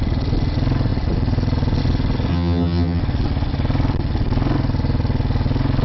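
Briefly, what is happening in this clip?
Loud dirt bike engine running as the bike rides along, its pitch shifting up and down a few times with the throttle.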